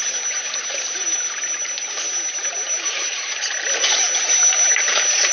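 Shallow rocky creek water running steadily, under a thin steady high whine, with a few light clicks about four and a half seconds in.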